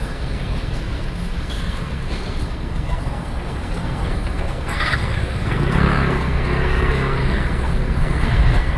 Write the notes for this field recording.
Outside the fishing port, Late night fishing port street, Traffic sound, Seafood Restaurant Vendor, Binaural recordings, Sony PCM D100+ Soundman OKM II